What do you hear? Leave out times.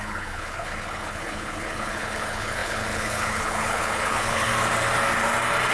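Motor vehicles driving past on a town street, with low engine tones.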